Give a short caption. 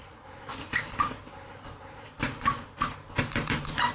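Marker pen writing on a glass lightboard: short squeaks and taps of the pen strokes, coming in quick bunches with pauses between.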